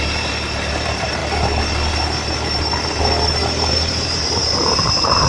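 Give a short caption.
Motorbike engine running steadily while riding along a lane, a low even hum with a steady high tone above it.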